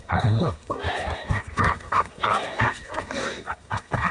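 Large dogs moving close around on a dry, leaf-littered dirt trail: a dog panting, with footsteps crunching and rustling in dry leaves.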